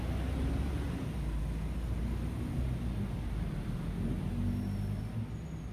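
Steady low rumble of road traffic, with vehicle engines running and passing.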